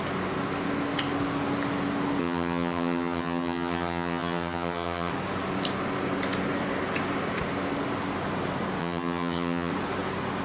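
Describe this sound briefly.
Steady hum and hiss of an electric fan or air conditioner running. A few short, sharp clicks and smacks are scattered through it, from people eating rice and prawns by hand off plates.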